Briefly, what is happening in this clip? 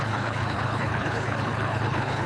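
A tank's diesel engine running loudly at close range, with a strong low hum.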